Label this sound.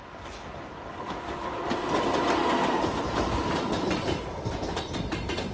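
passenger train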